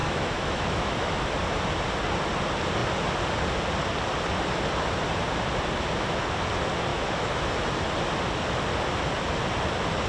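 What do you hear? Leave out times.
Steady, even rushing background noise that does not change, with no bird calls or other distinct sounds.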